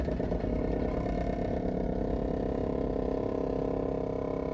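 Excavator working hard, heard from inside its cab: engine and hydraulics running at high load with a fast, even pulsing, as when driving a wooden piling.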